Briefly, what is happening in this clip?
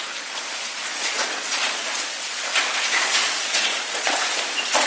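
Mountain bikes being ridden and pushed over a gravel and dirt track: a dense crackle of tyres on loose stones, with many small clicks and rattles from the bikes.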